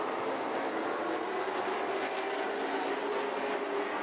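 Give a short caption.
Pack of late model stock cars racing at speed, several V8 engines running hard together in a steady, loud blend of engine notes.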